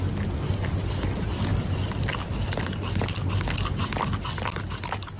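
A Shiba Inu chewing and biting at a piece of paper held in its paws, with irregular crinkling bites that come thicker in the second half, over a steady hiss.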